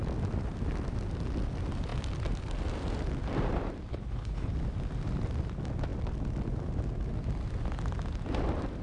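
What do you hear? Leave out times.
Wind buffeting the camera's microphone in a steady, loud low rumble, from the airflow of a parachutist descending under canopy.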